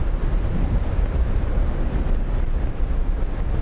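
Wind buffeting the handlebar-mounted GoPro's microphone on an e-bike moving at about 30 mph: a loud, steady low rumble with a hiss above it.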